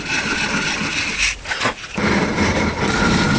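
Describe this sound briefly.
Hand-cranked eggbeater drill boring screw holes into a walnut table stretcher.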